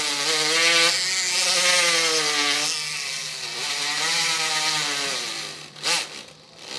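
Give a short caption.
Powered surgical bone saw cutting through a dog's pelvic bone. It runs in short bursts.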